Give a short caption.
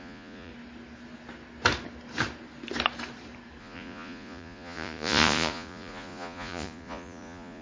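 Paper bag crinkling and rustling in short bursts as a kitten moves and bats a paw inside it.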